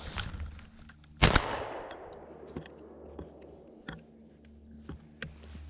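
A shotgun shot about a second in, the loudest sound, with an echo trailing off for about a second, after a quieter sharp crack at the very start; scattered small clicks follow. The shot is fired at a rabbit ahead of the hounds and misses.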